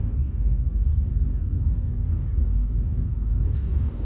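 Steady low rumble of a car's engine and tyres heard from inside the cabin while it drives along slowly.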